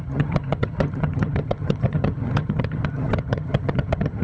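Fireworks barrage: a rapid, dense string of aerial shell bangs and cracks, several a second, over a steady low rumble.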